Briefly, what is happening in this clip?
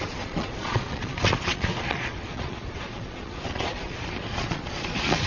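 Cross-stitch floss being drawn through black 14-count cross-stitch fabric and the cloth being handled.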